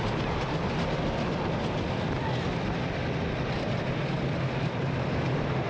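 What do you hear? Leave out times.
Jaguar! steel roller coaster train running along its track, a steady loud rumble of the wheels on the rails.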